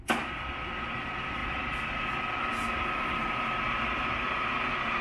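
Cincinnati 21 drill press with a 3 hp motor, switched on with a sharp click under half a second in, then running steadily with a whine, getting a little louder over the next couple of seconds.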